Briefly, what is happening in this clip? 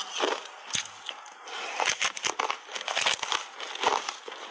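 Hard ice bars made of frozen cola, coated in matcha powder, being bitten and chewed: a dense run of crisp, cracking crunches between the teeth, with only brief pauses.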